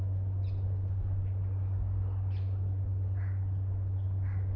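A steady low hum, with a handful of faint, short bird chirps scattered across it.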